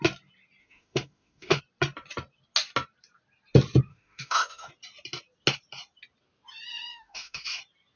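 A cat meowing twice, briefly at the start and again about six and a half seconds in, over scattered clinks and knocks of a spoon and plate on the table.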